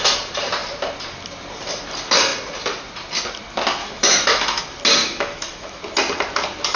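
Irregular light clicks and knocks of hands handling things, with a few sharper knocks about two and a half, four and a quarter, and four and a half seconds in.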